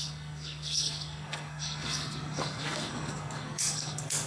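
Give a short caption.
Birds chirping now and then over a steady low hum.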